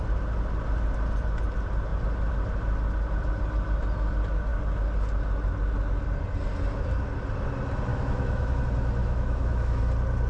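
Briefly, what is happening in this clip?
Volvo semi truck's diesel engine running steadily.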